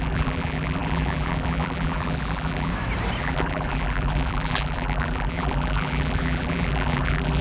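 Wind buffeting the microphone outdoors, a steady low rumble, with one brief click about four and a half seconds in.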